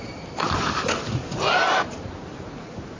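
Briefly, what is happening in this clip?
Badminton rally.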